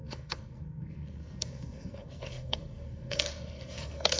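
Scattered light clicks and scrapes on a wooden floor as a Bedlington terrier is pulled out from under a sofa by its leash, with a few clicks close together near the end.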